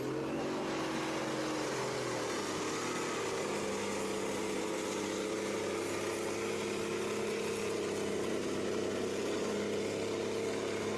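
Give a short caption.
Farm tractor's diesel engine working hard under full load, pulling a weight-transfer sled in a tractor pull. It is a loud, steady drone that holds its pitch.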